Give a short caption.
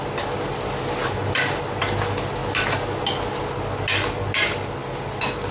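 A utensil stirring ground meat in a stainless steel pan, with irregular sharp knocks and scrapes of metal on the pan. A steady low hum from the induction cooktop runs underneath.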